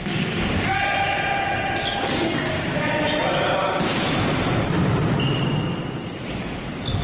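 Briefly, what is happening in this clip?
Indoor volleyball rallies in a reverberant sports hall: the ball being struck, with repeated sharp hits, sneakers squeaking on the court floor and players calling out.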